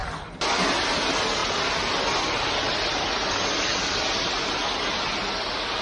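Wet ready-mix concrete pouring off a mixer truck's chute onto the slab, a steady rushing that starts suddenly about half a second in.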